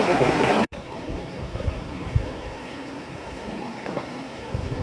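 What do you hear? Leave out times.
Steady rush of a shallow mountain stream running over stones.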